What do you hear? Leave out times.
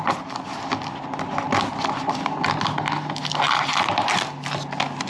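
Paper and plastic packaging being handled, rustling and crinkling in irregular bursts with small clicks.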